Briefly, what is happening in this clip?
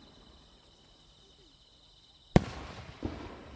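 Aerial firework shells by Nomura Fireworks bursting in the sky.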